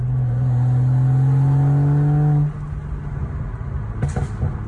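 Turbocharged inline-six of a BMW E90 N55 on an MHD stage 2+ tune, accelerating: the engine note rises steadily for about two and a half seconds, then drops off suddenly. About a second and a half later come a few sharp exhaust pops, heard from inside the cabin.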